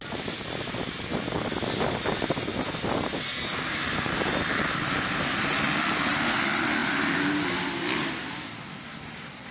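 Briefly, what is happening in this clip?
Several motocross dirt bikes racing on a dirt track, their engines revving hard and changing pitch as riders accelerate and shift, swelling louder as the bikes pass close.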